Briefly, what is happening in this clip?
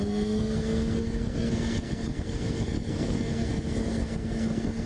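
Kawasaki ZX-6R 636 inline-four engine running under way.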